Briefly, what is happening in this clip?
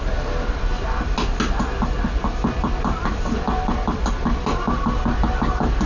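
Rapid, irregular metal taps and clicks from a hand tool working on a Honda Rincon front CV axle on the workbench.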